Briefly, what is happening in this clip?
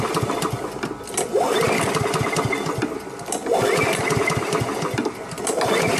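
Honda HRM215 lawn mower's single-cylinder engine being pull-started with the choke on. About four pulls crank it over without it catching.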